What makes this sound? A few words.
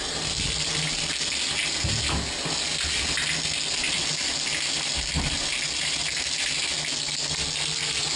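bathtub faucet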